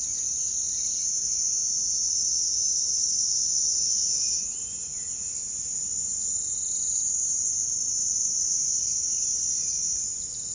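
Steady high-pitched chorus of crickets chirring at dusk. The pitch band shifts slightly higher about four and a half seconds in.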